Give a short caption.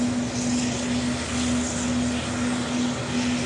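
US Navy LCAC assault hovercraft running on the beach: its gas turbines and ducted propellers keep up a loud, steady roar with a constant droning note.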